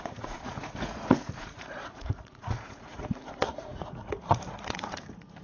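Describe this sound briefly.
Plastic shrink-wrap being torn and crinkled off a trading-card box, with the cardboard box handled and its lid opened, giving sharp taps and knocks among the crinkling.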